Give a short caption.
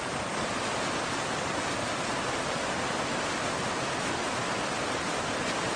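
Steady, even rushing noise of water, with no rhythm or pitch, faded in just before.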